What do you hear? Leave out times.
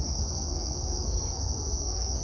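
Steady, high-pitched insect chorus, cricket-like, running without a break, over a low rumble.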